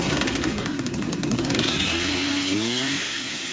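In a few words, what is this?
hedge trimmer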